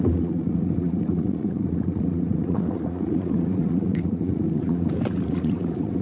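Small boat's outboard motor running steadily with a low hum, with a few faint clicks about four and a half and five and a half seconds in.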